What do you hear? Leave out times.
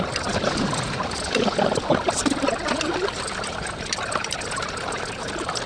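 Forks clinking and scraping on plates during a meal, with low voices at the table.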